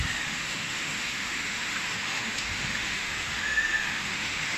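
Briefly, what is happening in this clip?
Heavy rain pouring steadily onto a flooded street, a dense even hiss of drops hitting standing water and hard surfaces.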